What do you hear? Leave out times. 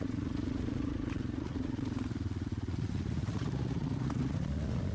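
Enduro motorcycle engine running while riding off-road, its pitch rising and falling as the throttle is worked.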